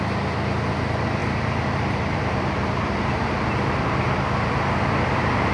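A distant train running toward the station: a steady low engine hum under a broad rumble that slowly grows louder.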